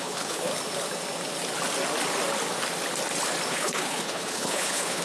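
Steady outdoor background noise with faint voices in it.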